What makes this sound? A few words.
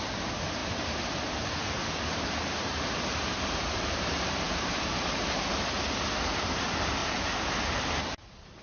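waterfall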